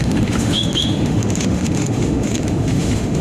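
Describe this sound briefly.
Birds chirping in short, separate calls.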